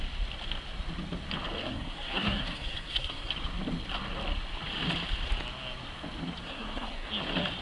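Water splashing and lapping about once a second from a double sculling boat's oars and hull on calm water, over a steady low rumble and wind on the microphone.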